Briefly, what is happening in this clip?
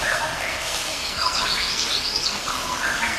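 Forest birds calling over steady woodland ambience.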